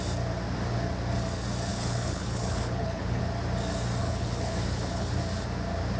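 Grizzly G1071 oscillating spindle sander running with its dust collection drawing air: a steady motor hum under a hiss that swells and drops about every two and a half seconds.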